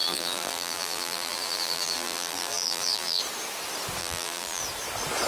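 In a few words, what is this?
animal call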